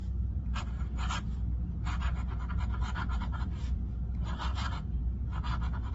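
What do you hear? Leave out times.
Fountain pen nib scratching across paper in a series of short strokes as words are written out. The pen is a Visconti Viscontina with a 14k gold medium nib ground to an Architect. A steady low hum runs underneath.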